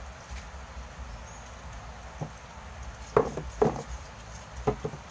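A handful of sharp wooden knocks and taps from hands working a knife and stick on a wooden table, the two loudest close together a little past the middle and two quicker ones near the end.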